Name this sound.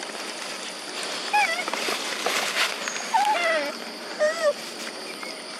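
macaque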